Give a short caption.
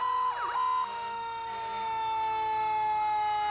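Several fire truck sirens sounding together as the trucks pass.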